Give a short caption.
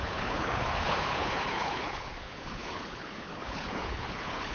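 Small surf washing onto a sandy beach, swelling and easing, with wind buffeting the microphone.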